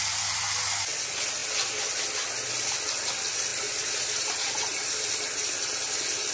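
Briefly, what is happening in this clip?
Water from a bath filler tap rushing steadily into a freestanding bathtub as it fills.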